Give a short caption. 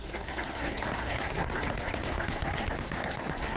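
Audience applauding in a meeting room.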